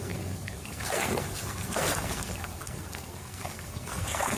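Hands splashing and sloshing in shallow muddy water while groping for crabs, in several short splashes separated by quieter stretches.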